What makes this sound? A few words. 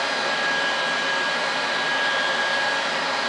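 heat gun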